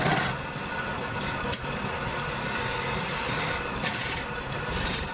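A hand-held lathe chisel shaving a spinning wooden stair baluster on a wood lathe, a continuous scraping hiss of the cut. It is louder right at the start and again about four and five seconds in, with one sharp tick near the two-second mark.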